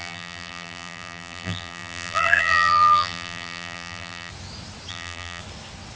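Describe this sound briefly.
Stray cat meowing.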